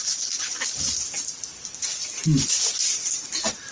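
A cardboard knife box being opened and handled: scratchy rustling and scraping of paperboard. A little past halfway there is a brief low hum-like sound that falls in pitch, followed by a few light clicks.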